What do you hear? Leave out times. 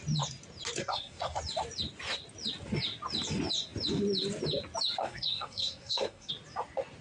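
Chickens peeping and clucking in a steady, rapid run of short, high, falling notes, with a few sharp knocks.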